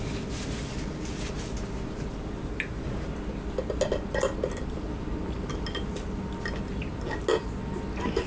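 Close-miked eating sounds: chewing with soft mouth clicks and light clinks. Near the end there is a sip through a metal straw and two sharper knocks.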